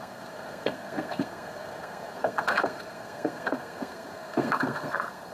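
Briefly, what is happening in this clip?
Handling noise around a wooden chicken coop: scattered light clicks and knocks from the rake and coop woodwork.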